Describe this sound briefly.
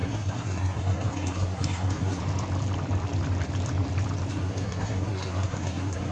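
A pan of chicken kaldereta stew bubbling on the stove, with a steady stream of small pops and crackles over a constant low hum.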